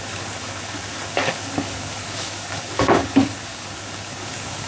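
Onion-and-cashew masala paste sizzling steadily in oil in a wok, being fried until its raw smell goes, with a few short clatters, the loudest about three seconds in.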